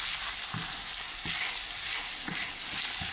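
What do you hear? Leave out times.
Arborio rice and chopped onion sizzling in olive oil in a frying pan, stirred steadily with a wooden spoon that scrapes and shifts the grains. The rice is being toasted in the oil until glossy.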